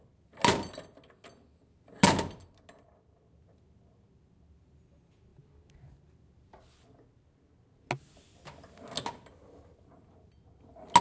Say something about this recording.
heavy chain 211112-152243
For the 2021 version of Christmas Carol I recorded myself dragging and dropping and rattling a number of heavy chains. During the Marley Scrooge scene I would clip out segments from these recordings for the chain sounds.
carol, dropping